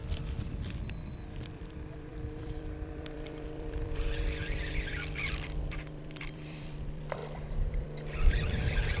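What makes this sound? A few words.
wind, fish splash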